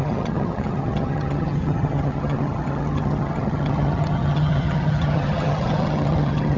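Car on the move: a steady engine and road rumble, swelling about two seconds in and again in the second half, with a faint regular ticking above it.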